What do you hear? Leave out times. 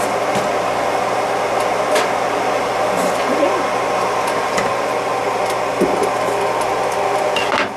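Steady room hum with light handling of cotton candle wick.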